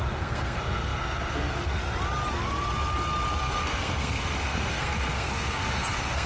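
Heavy six-wheel military wrecker truck's diesel engine rumbling as it drives slowly past. Over it, two long steady whistle-like tones sound one after the other in the middle, and a third begins near the end.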